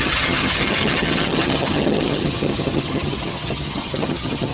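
Boeing N2S-3 Stearman's seven-cylinder Continental radial engine running at low taxi power, a steady drone with hiss over it.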